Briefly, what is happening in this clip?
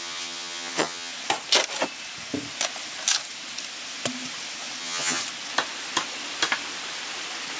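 Irregular sharp knocks and clicks, a few with a brief ring, over a steady hiss and a thin, steady high-pitched whine.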